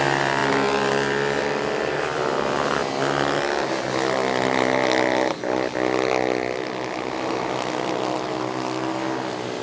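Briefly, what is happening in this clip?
Small racing ATV engines revving hard, the pitch climbing under acceleration and falling as the throttle is eased, over and over as the quads race through the corners.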